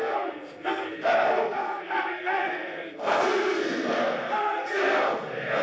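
A large group of men's voices chanting and singing together in a film soundtrack, dipping a little then swelling louder about three seconds in.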